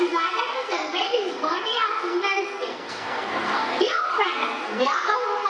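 A young girl speaking into a handheld microphone, talking without pause in words the recogniser did not catch.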